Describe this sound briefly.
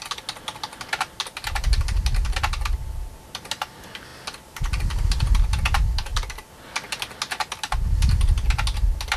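Typing on a computer keyboard: quick runs of key clicks, pausing now and then.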